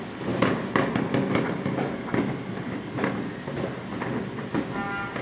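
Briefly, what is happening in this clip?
Fireworks and firecrackers going off in a dense, irregular run of bangs and crackles.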